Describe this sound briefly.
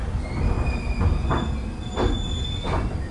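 Running sound inside a JR 205-600 series electric train slowing for a station stop: wheels clicking over rail joints under a steady rumble.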